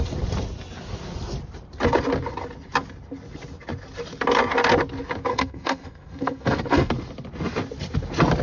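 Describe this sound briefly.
Steady clicking, knocking and rubbing from hands working on car interior trim and seatbelt hardware, with a low hum that comes and goes.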